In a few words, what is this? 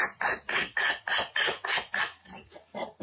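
scraping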